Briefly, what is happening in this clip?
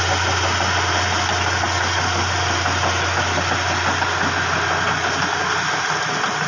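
Bulldozer's diesel engine running, with a hissy mechanical noise.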